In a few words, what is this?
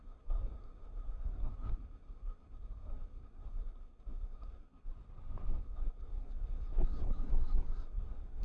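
wind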